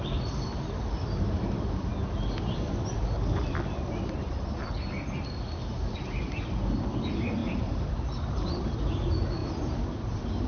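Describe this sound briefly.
Outdoor garden ambience: faint, scattered short bird chirps over a low, steady background rumble.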